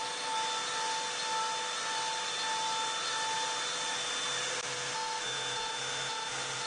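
PrintNC CNC router milling a plywood panel: the VFD spindle and the dust-shoe vacuum run steadily with a constant whine, while a higher tone cuts in and out in short pulses as the axes move.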